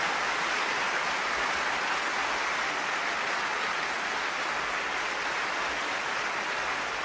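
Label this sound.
applause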